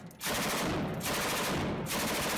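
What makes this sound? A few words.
gunfire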